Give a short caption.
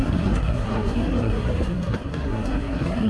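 Passenger train running along the track, heard from the last carriage: a steady rumble of wheels on rails broken by sharp clicks.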